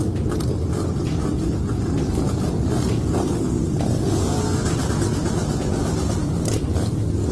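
Several big cruiser motorcycles running loudly together as they ride slowly off in a group.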